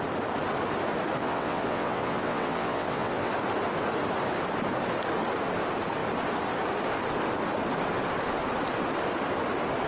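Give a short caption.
Shallow, rocky river rushing steadily over stones and small rapids.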